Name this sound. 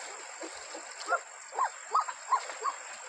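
animal calls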